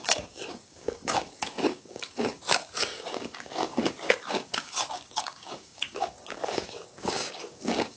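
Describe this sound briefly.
Two people biting and chewing raw cucumber slices.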